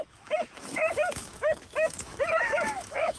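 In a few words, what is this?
dog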